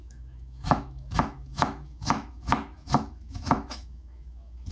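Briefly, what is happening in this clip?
Kitchen knife chopping watermelon rind into thin strips on a plastic cutting board, each stroke a sharp knock on the board.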